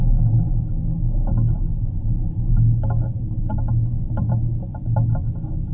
Šiaudiniai, Lithuania, watertower
another watertower in my collection. hopefully this will remain for longer times than metallic ones. this is bricks built, has some antennas on the top. the sounds captured are from metallic parts of the tower: ladder and pipes. geophone recording.